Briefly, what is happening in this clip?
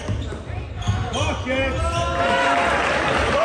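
Basketball dribbling on a hardwood gym floor during a game, with scattered shouts and voices echoing in the hall.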